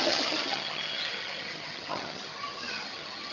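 Domestic pigeons cooing, with a short noisy rustle just after the start.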